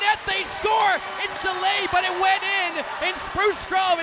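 Excited voices shouting and calling out in the moments just after an ice hockey goal, with scattered sharp knocks.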